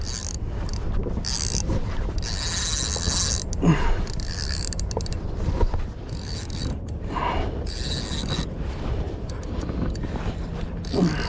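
Spinning reel being cranked, winding line back in on a retrieve, with a few short knocks along the way.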